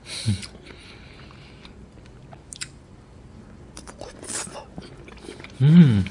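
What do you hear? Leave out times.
A person biting and chewing soft agar-agar jelly, with wet mouth clicks and smacks. Two short hums falling in pitch come through.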